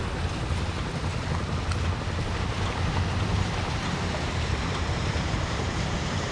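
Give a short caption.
Wind buffeting the microphone in a steady, fluctuating rumble, over the wash of water along a sailboat's hull while under sail.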